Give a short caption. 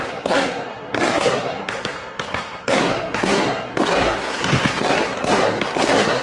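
Aerial fireworks going off in a rapid barrage.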